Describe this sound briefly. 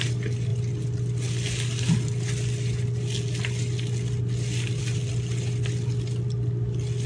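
Plastic bag crinkling and squishing in several bursts as a bag of lip gloss base is handled and squeezed, over a steady low hum.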